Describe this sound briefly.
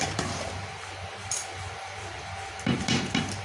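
Flat metal spatula stirring thick, cooking mango pickle in a steel bowl, knocking and scraping against the metal in a few sharp clinks.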